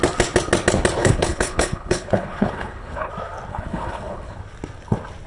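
Purple 2002 Warped Sportz Dark Angel LCD paintball marker firing a rapid, even string of shots, about eight a second, which stops about two seconds in. A few scattered, fainter pops and knocks follow.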